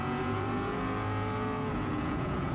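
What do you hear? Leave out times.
Vintage modified race car's engine heard from inside its cockpit at racing speed.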